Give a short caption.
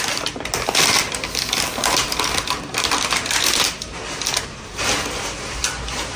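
Thin plastic bag crinkling and rustling under hands as a wrapped box is handled, in irregular crackles and sharp clicks.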